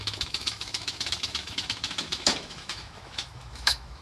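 Playing cards taped to a 2000 Mongoose Mighty Goose 16-inch BMX flicking against the spokes as the bike is wheeled along: a rapid clatter of about ten clicks a second. It slows and stops about two seconds in, and a couple of single clicks follow.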